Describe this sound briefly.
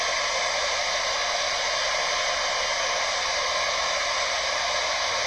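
DeWalt D26411 heat gun running, its fan blowing a steady rush of air with a faint hum in it; the fan runs again because the broken fine tungsten wire that feeds its motor has been reconnected.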